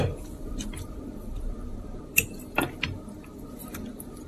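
Fork cutting through a cooked pollock fillet in piquillo pepper sauce on a plate: soft squishes and a few light clicks, the sharpest about two and a half seconds in.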